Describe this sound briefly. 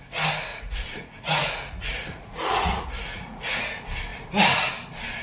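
A man breathing hard while doing squats.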